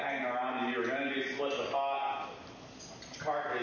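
Speech only: a man talking into a microphone, with a brief pause about two and a half seconds in.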